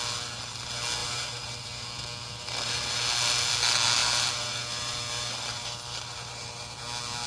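High-voltage arc discharge from a 15 kV transformer through dry concrete powder: a steady electrical buzz with a hissing crackle that grows louder for a couple of seconds about two and a half seconds in.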